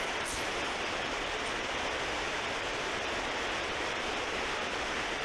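Steady rushing of flowing river water, with a faint click about half a second in.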